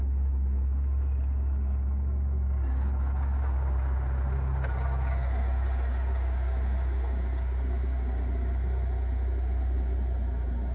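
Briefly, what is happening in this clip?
Takeuchi TL130 compact track loader's diesel engine running steadily, a deep hum, as it drives by on its tracks working a hydraulic Harley power rake through driveway gravel.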